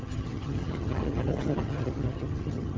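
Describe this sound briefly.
A ute driving slowly over a rough dirt track, its engine and tyres giving a low rumble under constant rattling and clicking from the tray and gear on the back.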